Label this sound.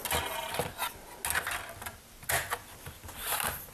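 clicks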